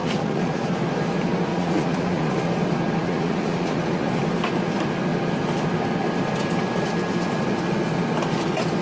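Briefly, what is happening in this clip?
Inside a TTC Flexity Outlook streetcar: a steady hum of its drive and ventilation.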